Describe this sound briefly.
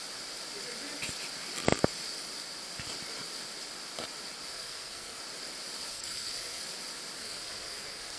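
Steady rushing hiss of the underground Neglinka river flowing through its collector tunnel.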